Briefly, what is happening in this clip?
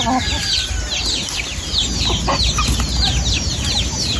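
A flock of native country chickens feeding: a steady stream of short, high, falling peeps from the young birds, with a few lower clucks from the adults scattered through.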